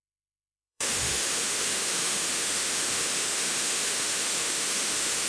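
Steady rush of water from a narrow waterfall cascading down a rock face into a shallow stream, starting abruptly about half a second in.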